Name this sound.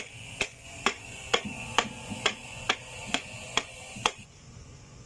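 tile tapping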